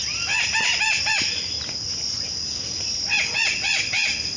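A flock of maritacas, small Brazilian parrots, screaming: two bouts of rapid, repeated harsh calls, about half a second in and again past three seconds, over a steady high insect buzz.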